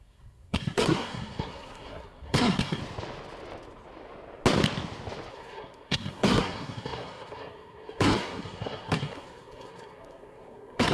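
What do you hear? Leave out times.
Pangu Fireworks 'Powder Star' firework cake firing shot after shot.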